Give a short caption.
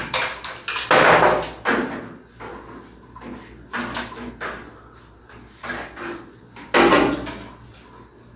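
Irregular clatter of hand tools and fittings being handled and knocked.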